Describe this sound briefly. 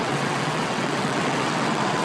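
Steady outdoor background hiss, mostly distant road traffic.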